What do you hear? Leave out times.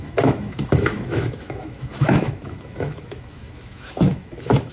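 Things being moved about in a desk drawer by hand: a string of knocks and taps from notebooks and objects, with crinkling of plastic packaging at times.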